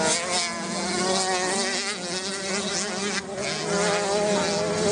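Dirt bike engines buzzing, their pitch wavering up and down as the riders work the throttle on the sand.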